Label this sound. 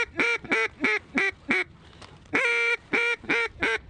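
duck call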